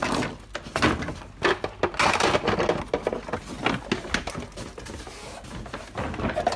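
Small plastic toys and pieces clicking and clattering as they are handled and set down, in a quick run of knocks that is loudest a little past one and a half seconds in, then thins to a few faint clicks.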